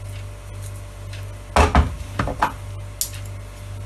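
Metal teaspoons clicking against each other and against a stainless steel pot, about five light taps in quick succession starting a little under two seconds in, as sticky curry paste is scraped off one spoon with the other.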